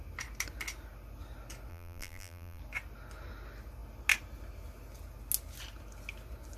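Scattered light clicks and taps of small plastic alcohol-ink bottles and medicine cups being handled on a work table, the loudest a sharp tick about four seconds in, over a low steady hum.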